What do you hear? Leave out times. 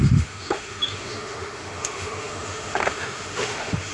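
A flying insect buzzing steadily close to the microphone.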